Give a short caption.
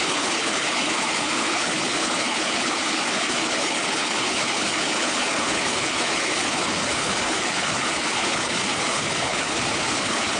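WashTec EasyWash rollover car wash in its drying stage: the blower fans of the top dryer bar running with a steady, loud rush of air and a faint steady whine.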